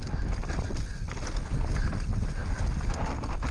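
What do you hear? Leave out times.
Mountain bike running fast down a dirt singletrack, heard from a camera on the bike or rider: tyres rolling over dirt and roots, with the bike rattling and clattering over the bumps and wind rumbling on the microphone.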